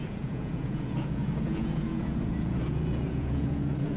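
Steady low engine drone and road rumble heard inside the cabin of a coach bus moving slowly in traffic.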